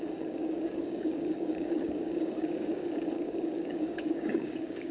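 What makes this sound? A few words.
underwater robot motor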